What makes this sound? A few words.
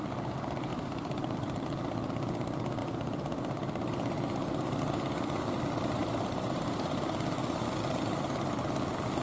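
boat engine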